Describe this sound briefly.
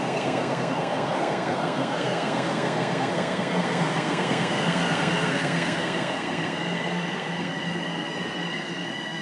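Toronto Rocket steel-wheeled subway train pulling into a station and slowing to a stop.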